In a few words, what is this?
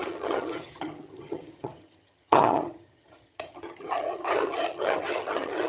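stirring utensil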